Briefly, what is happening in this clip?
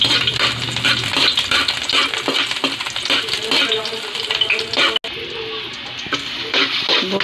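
Garlic and onion sizzling in hot oil in a steel wok, with a metal ladle scraping and clinking against the pan in quick repeated strokes as they are stirred.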